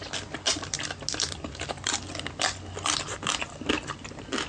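Close-up chewing and crunching of roast lechon, crisp pork skin and rib meat bitten and chewed in an irregular run of short crackles, about three or four a second.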